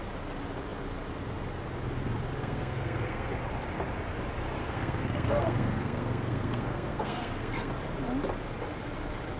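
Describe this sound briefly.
Road traffic noise.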